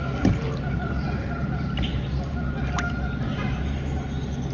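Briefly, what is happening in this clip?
Water sloshing and splashing beside a boat hull as a snapping turtle is wrestled at the surface.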